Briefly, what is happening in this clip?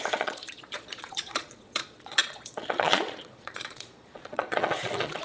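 Air-cooled Kohler diesel engine working submerged in water, giving off irregular bursts of watery gurgling and clattering, some with a fast even pulsing. It sounds as though water has got inside the engine.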